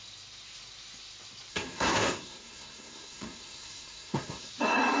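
Pineapple frying in butter in a frying pan, sizzling steadily, with two loud clatters of kitchenware being handled, about two seconds in and again near the end.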